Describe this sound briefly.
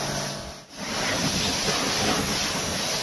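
The Vauxhall Cavalier GSi 4x4's 3.0 V6 engine running at steady revs under wind and road hiss while driving. Three stretches are cut together.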